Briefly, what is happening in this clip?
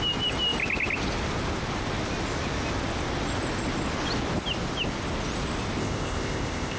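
Songbirds chirping over a steady low rumble.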